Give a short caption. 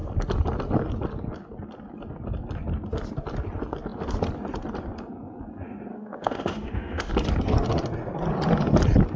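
Mountain bike riding fast down a rough dirt forest trail: a dense, irregular clatter of tyres crunching over dirt, roots and stones and the bike rattling and knocking over the bumps, easing briefly a couple of times.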